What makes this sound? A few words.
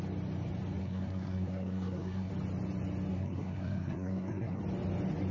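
excavator engine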